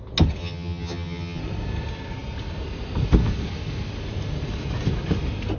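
Electric lift motors of a drop-down campervan bed running as the bed lowers. They make a steady drone with a click as they start and a knock about halfway, and stop just before the end.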